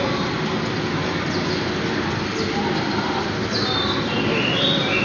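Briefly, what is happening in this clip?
Steady outdoor background rumble.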